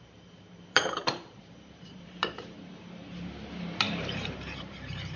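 A metal spoon clinks against a ceramic bowl a few separate times. From about four seconds in it stirs and scrapes around the bowl, mixing a thin liquid dressing of fish sauce, lime juice, chilli and pickled garlic.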